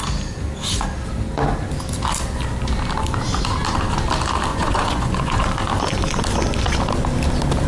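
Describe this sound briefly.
A plastic drink cup and its wide straw being handled: scattered small clicks and scrapes.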